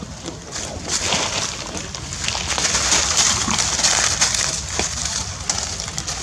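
Dry leaf litter crackling and rustling as a monkey moves over it, a run of sharp crackles that grows louder in the middle and eases off near the end.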